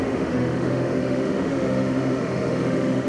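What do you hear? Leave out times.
Kubota G6200H lawn tractor's diesel engine running steadily while mowing tall grass.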